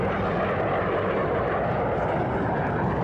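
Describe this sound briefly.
T-33 jet trainer flying past overhead, its single turbojet engine giving a loud, steady rush of jet noise.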